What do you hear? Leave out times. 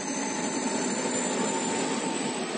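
Electric passenger train on an electrified line rolling into the station along the track beside the platform, its rumble growing louder as it approaches and draws level.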